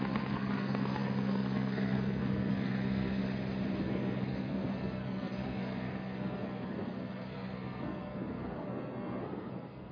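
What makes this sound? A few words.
helicopter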